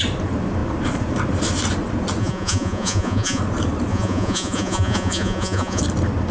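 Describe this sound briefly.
Close-up chewing and mouth sounds of a person eating soft white bread, with many small wet clicks and smacks and a few sharper ones.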